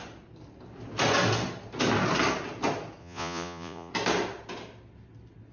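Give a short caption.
Gachapon capsule-toy machine's dial being turned by hand: a series of ratcheting mechanical clunks and rattles.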